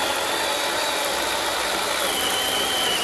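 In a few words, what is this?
chainsaw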